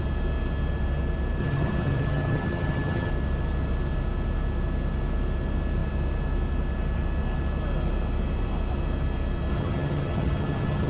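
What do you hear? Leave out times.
Tour helicopter running steadily, heard on board: a loud, even drone of rotor and turbine with a few faint steady whines above it.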